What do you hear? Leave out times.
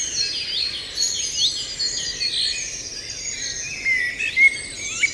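Many small birds chirping and calling, short quick notes overlapping throughout, over a faint steady background hiss.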